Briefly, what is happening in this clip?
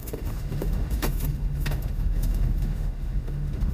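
Car moving along a rough dirt forest track: a steady low rumble of engine and tyres, with scattered clicks and rattles from the jolting. Heard from inside the car.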